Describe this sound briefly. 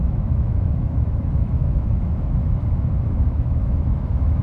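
Sanyo Shinkansen Kodama train running, heard from inside the car by the doors: a steady low rumble of wheels and running gear.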